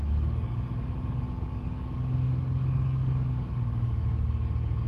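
Honda Odyssey 3.5 L V6 engine revved and held at a steady raised speed while the van stands still, heard from the driver's seat. Revving is the owner's test: the overheating temperature drops as the revs go up, which he reads as a coolant flow problem and blames on the thermostat.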